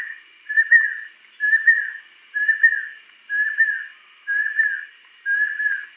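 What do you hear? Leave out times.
Banded kingfisher calling.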